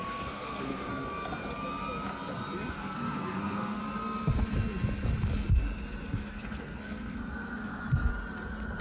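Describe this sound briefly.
Steady thin whine of a zipline trolley's pulleys running along the steel cable, the pitch slowly rising, with a few dull low thumps.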